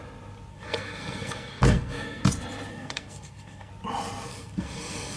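Handling of a half-carved wooden tobacco pipe as a mouthpiece is fitted to it: a sharp knock about two seconds in, a couple of lighter clicks, then a steady breathy hiss for the last two seconds.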